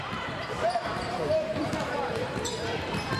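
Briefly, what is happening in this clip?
Basketball being dribbled on a hardwood gym floor during a youth game, with steady overlapping voices of players, coaches and spectators.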